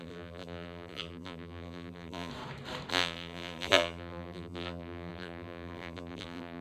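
Knife cutting food at the table: a run of small clicks and scrapes, with two louder sharp sounds a little under a second apart midway.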